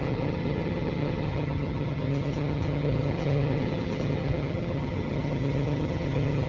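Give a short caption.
Mercedes-Benz O530 Citaro C2 city bus heard from inside the passenger cabin while under way, with its engine and drivetrain running steadily.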